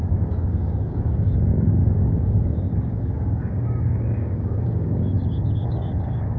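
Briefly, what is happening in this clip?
Steady low rumble of wind buffeting the microphone outdoors.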